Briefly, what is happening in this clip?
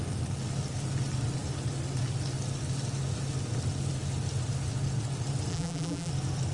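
Pork belly frying in hot oil in a wok: a steady sizzling hiss, with a steady low hum underneath.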